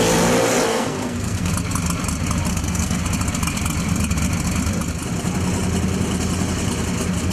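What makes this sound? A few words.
race car engine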